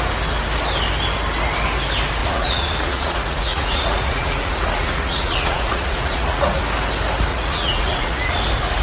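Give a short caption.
Steady hiss of rain and a stream running over rocks, with songbirds calling throughout: scattered chirps and, standing out above them, a few short, rapid high trills.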